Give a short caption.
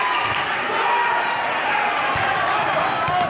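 Gymnasium crowd noise with many voices talking and a basketball bouncing on the court floor.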